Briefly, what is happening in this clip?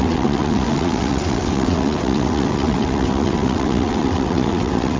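Engine-driven paddy threshing machine running steadily: a constant engine drone under a dense, even rattle.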